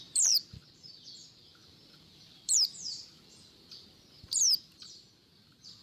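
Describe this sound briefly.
Female white-eye (pleci) calling.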